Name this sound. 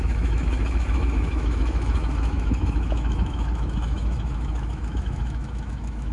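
truck engine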